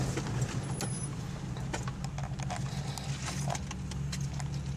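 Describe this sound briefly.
Toyota FJ Cruiser's 4.0-litre V6 running low and steady as it crawls a rocky trail, heard from inside the cabin.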